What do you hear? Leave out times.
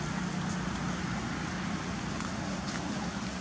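Steady rushing outdoor background noise with a constant low hum, broken by a few light clicks or crackles.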